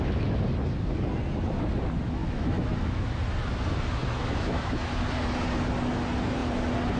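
Wind buffeting the microphone over surf washing onto the shore. About halfway through, a steady engine hum comes in and grows louder toward the end.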